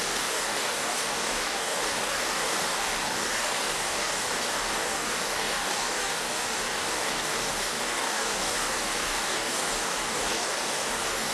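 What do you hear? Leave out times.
Steady rushing of churning water, the wake foaming behind a moving ship's stern.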